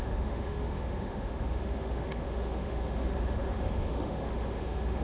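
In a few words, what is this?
diesel railcar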